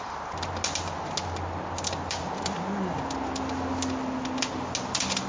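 Wood campfire crackling, with sharp irregular snaps and pops. A faint low steady engine hum, a distant motorcycle, runs underneath from about half a second in.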